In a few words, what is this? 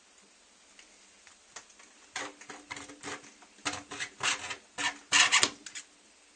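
plastic scoring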